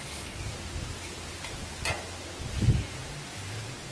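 Paper towel held in metal tongs wiping oil across a hot steel griddle top: a faint rustle over a steady low rumble of wind on the microphone. There is a light click about two seconds in and a low bump near three seconds.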